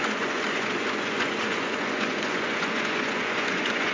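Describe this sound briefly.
HO-scale model freight train running on the layout track: a steady hum with the rolling rattle of the cars, and a few sharp clicks along the way.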